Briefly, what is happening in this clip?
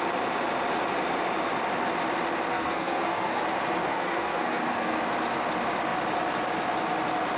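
Semi-truck's diesel engine running at a low, steady pace as the tanker rig slowly reverses, an even mechanical noise with no breaks.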